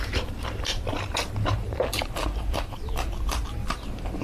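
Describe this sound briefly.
A man chewing and biting into chicken curry and puri eaten by hand, close to the microphone: a steady run of wet mouth sounds and many small irregular clicks.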